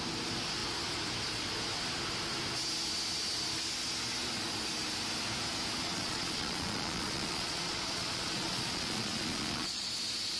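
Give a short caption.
Particle board sanding line machinery running: a loud, steady industrial din with a constant high hiss over a low hum.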